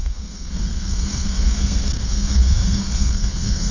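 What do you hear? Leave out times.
Go-kart engine running under load, a low drone, heard through heavy wind rush on the kart-mounted camera's microphone as the kart accelerates down a straight.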